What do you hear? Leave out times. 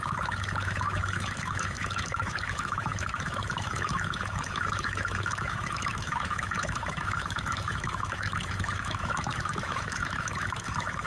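Shallow stream trickling over stones: a steady babble of many small, quick splashes and gurgles.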